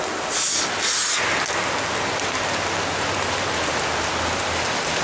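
Steady outdoor hiss, like falling or running water, with a few faint ticks. Two short, louder rushes of hiss come about half a second and a second in.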